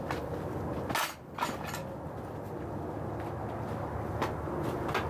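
Sharp knocks and clacks of a cant hook and a log being worked into place on a bandsaw mill's steel bed: a scattering of single knocks, the loudest about half a second in.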